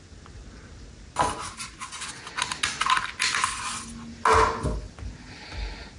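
Hands handling a small plastic air-quality monitor, with a run of clicks and scrapes as its battery back cover comes off, the loudest a sharp knock about four and a half seconds in as it is set down on the stone countertop.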